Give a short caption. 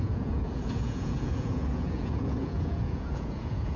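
A New York City subway 6 train of R62A cars running along elevated steel track, the wheels clattering over the rail joints in a dense, steady stream of clicks.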